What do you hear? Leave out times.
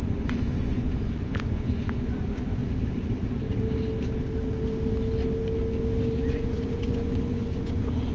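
Steady, loud rumble of airliner cabin noise, engines and airflow heard from inside the cabin.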